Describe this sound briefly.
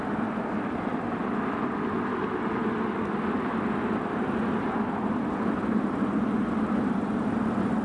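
Steady engine and traffic noise: a constant roar with a low hum underneath, holding level throughout.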